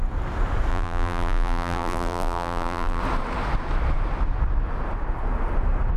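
Airbus A320's CFM56 turbofan engines running with a steady roar, a little louder around the middle, on the runway at the start of its take-off. Wind rumbles on the microphone underneath.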